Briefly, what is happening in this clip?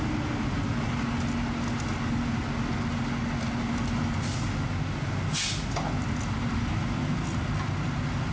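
A heavy truck engine running at a steady speed with road traffic around it, its hum stepping up in pitch now and then.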